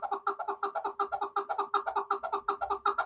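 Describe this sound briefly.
Caged chukar partridge calling.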